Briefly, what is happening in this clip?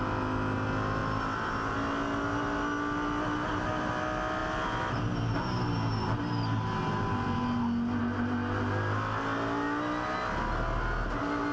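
Audi R8 LMS GT3 EVO race car's V10 engine at racing speed, heard from inside the cockpit: it climbs in pitch under acceleration, steps at each gear change, and drops through downshifts under braking, several times over.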